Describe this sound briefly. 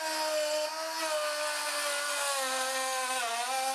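Plunge router with a bullnose (core box) bit cutting a juice groove into a butcher-block cutting board: a steady high motor whine whose pitch sags briefly several times as the bit loads up in the wood.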